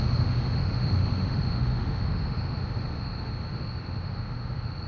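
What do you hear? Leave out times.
CrossCountry Voyager diesel train pulling out along the platform, its low rumble slowly fading as it leaves, with a faint steady high-pitched whine throughout.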